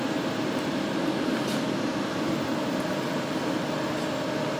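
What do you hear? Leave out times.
Large-format UD-3206H inkjet printer running as it prints a banner: a steady mechanical whirr from the print-head carriage moving back and forth.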